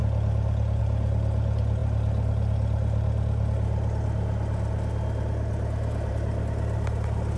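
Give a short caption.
Cessna F152's four-cylinder Lycoming piston engine and propeller running steadily at low power during taxi, a steady low drone heard inside the cabin.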